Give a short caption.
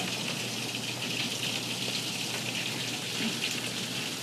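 Heavy rain pouring down: a steady hiss of rainfall dotted with many small drop ticks.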